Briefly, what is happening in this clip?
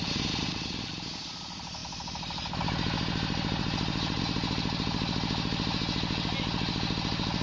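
Large belt-driven circular saw bench ripping waru (sea hibiscus) wood into boards: the steady drone of the drive engine under the hiss and whine of the blade in the cut. It dips briefly.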